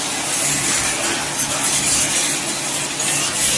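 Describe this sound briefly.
Industrial peanut frying machine running: a steady motor hum under a hissing, rattling noise that swells a few times, from fried product moving through the stainless-steel drum and discharge chute.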